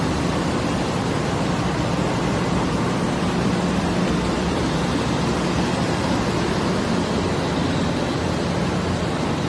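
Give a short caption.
Loud, steady din of fibre-processing machinery running on a filter-felt production line, the hoppers and carding machines of the process going without a break.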